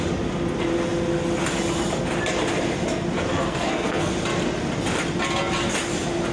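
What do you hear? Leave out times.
Rotor aluminium die-casting machine and its workshop running: a steady hum under continual metallic clatter, clicks and knocks.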